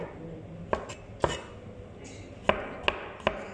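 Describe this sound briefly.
Cleaver chopping tomato, garlic and shallots on a wooden chopping board.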